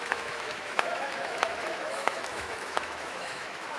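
Audience applauding, with five sharp louder claps close by, about two-thirds of a second apart.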